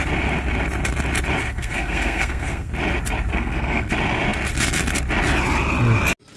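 Electric welding arc crackling and sizzling steadily with many sharp cracks, over a low hum. It cuts off abruptly near the end, followed by a brief loud noise.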